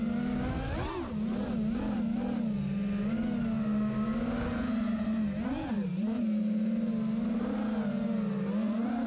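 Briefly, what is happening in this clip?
QAV210 racing quadcopter's DYS 2205 2300kv brushless motors and Kingkong 5x4x3 three-blade props whining, the pitch swinging up and down over and over with throttle changes.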